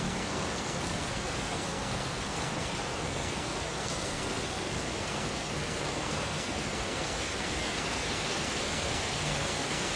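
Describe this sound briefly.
Rain falling steadily, a continuous even hiss.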